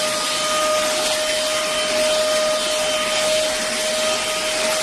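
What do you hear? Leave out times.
Plastic wrapping crinkling and rustling in irregular bursts as a cordless handheld vacuum cleaner is handled in its box.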